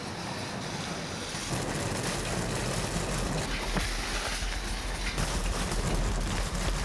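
Shopping trolley rolling over asphalt: a steady rattling rumble of its wheels and wire basket, with a deeper rumble building from about one and a half seconds in.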